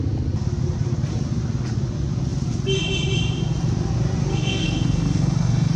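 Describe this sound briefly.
Steady low rumble of road traffic, with two short high-pitched horn toots.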